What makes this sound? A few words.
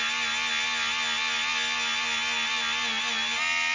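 rotary tool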